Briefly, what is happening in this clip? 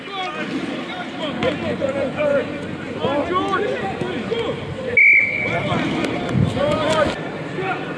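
Rugby referee's whistle.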